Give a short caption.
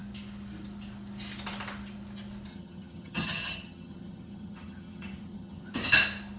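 Dishes and cutlery being handled: a few separate knocks and clinks.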